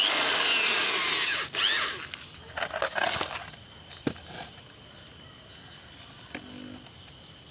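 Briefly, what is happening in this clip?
Corded electric drill spinning a disc in its chuck: it is triggered in a few short bursts.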